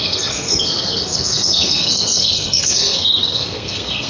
Avenue Achille Reisdorff, Uccle, Belgique - finally peace 4